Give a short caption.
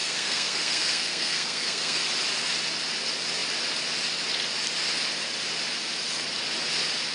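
Steady noise of wind and sea water heard from the deck of a moving cruise boat.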